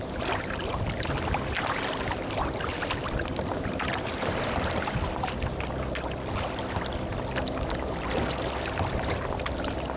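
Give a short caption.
Choppy water slapping and splashing against a kayak's hull in irregular small hits.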